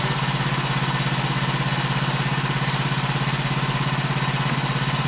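Portable band sawmill's gasoline engine running steadily at idle, a low, even hum with a rapid regular pulse, while the blade is not cutting.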